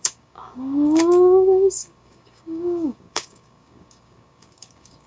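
A woman's closed-mouth hum, a drawn-out "mmm" rising in pitch, then a shorter "hm" that drops off at the end, with a light click before and after from handling a necklace chain and its display card.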